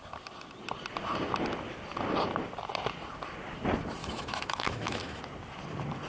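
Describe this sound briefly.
Wind buffeting and rustling on an action camera's microphone in flight, mixed with the clicks and knocks of the camera being handled and turned.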